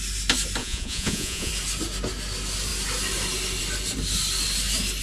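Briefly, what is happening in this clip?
Steady rubbing hiss of hands pressing and smoothing a bendable plastic shower-curtain track against the ceiling, with a few light knocks.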